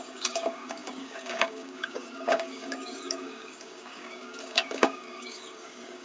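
Light, irregular taps and clicks of a tablet in a hard case being handled and set down on a desk, with a charging cable plugged into it; a sharper pair of clicks comes about five seconds in.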